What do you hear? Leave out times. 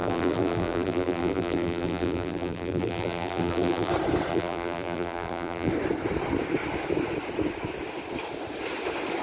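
Small sea waves breaking and washing up on a sandy beach.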